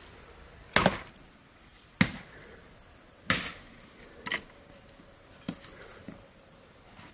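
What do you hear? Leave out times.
An axe chopping firewood.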